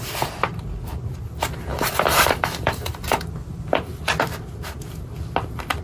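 Stiff silver paper rustling and crackling as it is handled and pressed flat against a wall by hand. A longer rasping rustle comes about one and a half seconds in, followed by a string of sharp light crackles and taps.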